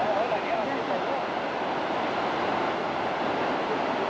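Steady rush of churning water and waves in the lake below the glacier's ice front, stirred up by a large ice collapse. People's voices are heard faintly in the first second.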